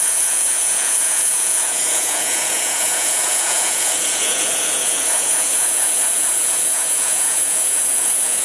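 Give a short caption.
Dry ice blasting gun blasting adhesive off an alloy wheel rim.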